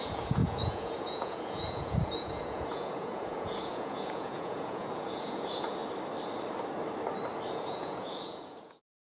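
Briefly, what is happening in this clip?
Outdoor ambience.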